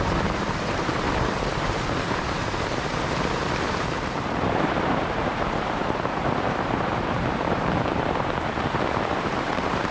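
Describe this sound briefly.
Rain falling steadily in a dense, even hiss.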